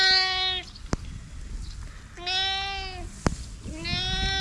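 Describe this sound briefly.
Long-haired cat meowing.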